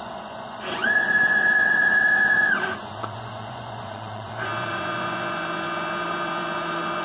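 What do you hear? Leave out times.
Dyna DM2400 CNC mill's Z-axis drive motor whining as the head is jogged down toward the tool probe.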